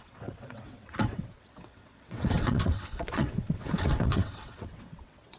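Knocks, thumps and rattling from handling a stopped outboard motor on a small boat: one sharp knock, then a busy run of thumps and clatter, with no engine running.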